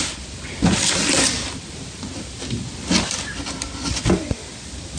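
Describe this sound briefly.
Cardboard box being handled and turned over: irregular scrapes and rustles with a few sharp knocks, coming in short clusters.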